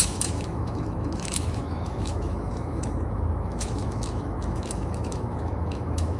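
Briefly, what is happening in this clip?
Dominican amber prayer beads clicking against one another as the strand is handled.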